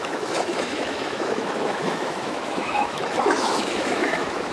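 Small waves lapping and washing over a shallow stony lake shore in a steady wash.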